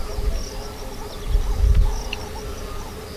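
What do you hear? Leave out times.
Outdoor insect chorus: rapid, high-pitched pulsing chirps over a steady lower hum.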